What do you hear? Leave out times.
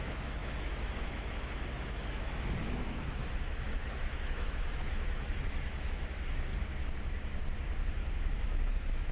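Rain and rushing flash-flood water heard from a vehicle, over a steady low rumble.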